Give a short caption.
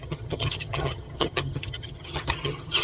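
Hands fiddling with a small plastic wall lamp and its cables: a constant run of small clicks, scrapes and rustles of plastic and wire.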